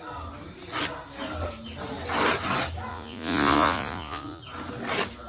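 Metal spoon scraping and stirring a dry, granular sesame mixture around a metal bowl, in repeated scratchy strokes, loudest a little past the middle.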